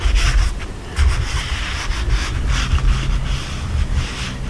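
A hand rubbing and smoothing a glued patch down onto shelter fabric, a run of rustling, scraping strokes, pressing the patch flat from the seam outward.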